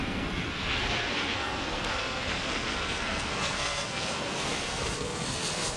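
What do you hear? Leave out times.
Jet engines of a British Airways Airbus A320-family airliner on final approach with landing gear down, passing low overhead as a steady, loud jet noise.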